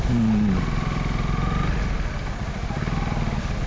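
Honda CRF250L single-cylinder engine running at low speed as the bike slows down, a steady low pulsing exhaust note.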